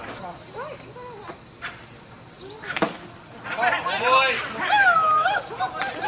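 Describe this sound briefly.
Unintelligible calls and chatter from players and spectators at a baseball game.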